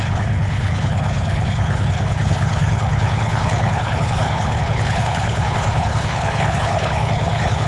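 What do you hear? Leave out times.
Antonov An-2's nine-cylinder radial engine running steadily at low power as the big biplane taxis on grass.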